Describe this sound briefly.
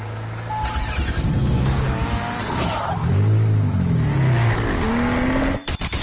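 Car engines revving, the pitch sweeping up and down several times.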